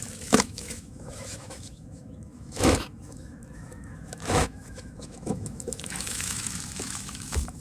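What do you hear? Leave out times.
Hands kneading and squeezing thick wet red dirt mud in a basin: irregular squelching and crackling, with sharp wet clicks now and then.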